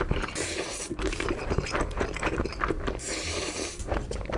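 Close-miked slurping of noodles, with wet mouth clicks and smacks. Two long hissing slurps come about half a second in and again about three seconds in.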